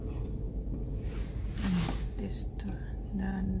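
Soft, low speech, a few murmured words, over a steady low background rumble.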